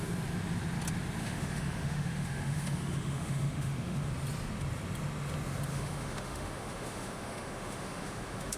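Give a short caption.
Steady low hum of a car's engine and running gear heard from inside the cabin, with a few faint clicks.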